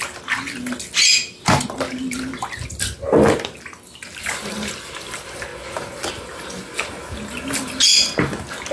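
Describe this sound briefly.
Wet fish pieces being lifted out of a tray of water and dropped into an aluminium pan.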